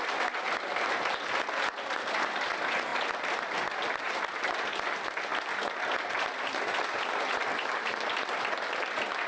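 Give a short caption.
Audience applauding in one long, steady round of clapping.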